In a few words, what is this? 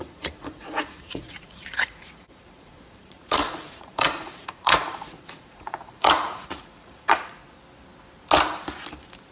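slime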